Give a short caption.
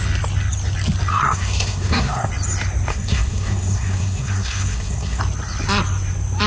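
Chickens, hens and a rooster, clucking and squawking in short scattered calls as they feed.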